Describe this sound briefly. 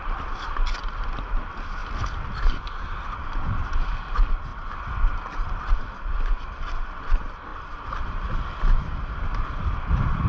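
Ski chairlift in motion just after loading: a steady mechanical whir.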